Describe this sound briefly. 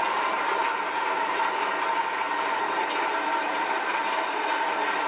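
A 7x12 horizontal metal-cutting bandsaw running steadily through a cut, with a steady whine from the motor and blade drive under the rasp of the blade.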